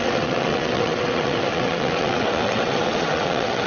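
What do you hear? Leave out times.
Combine harvester at work threshing grain: its engine and threshing machinery give a steady drone with a constant hum.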